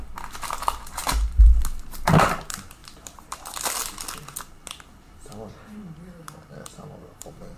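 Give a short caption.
Clear plastic wrapper of a 2019-20 Upper Deck Engrained hockey card pack crinkling and tearing as it is opened by hand.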